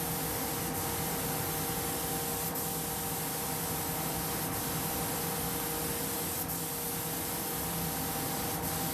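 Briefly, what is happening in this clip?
Gravity-feed spray gun hissing steadily as it sprays paint onto a car body, with a steady hum underneath.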